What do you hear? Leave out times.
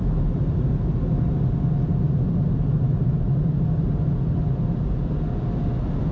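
Automatic car wash air dryer blowers heard from inside the car's cabin.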